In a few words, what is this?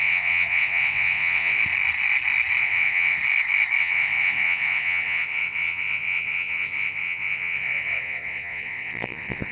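frogs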